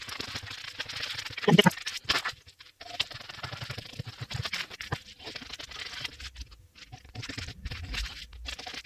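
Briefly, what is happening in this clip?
Scissors cutting through pattern paper in a run of quick snips, with the paper rustling as it is guided.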